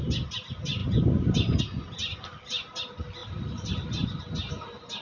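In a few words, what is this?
bird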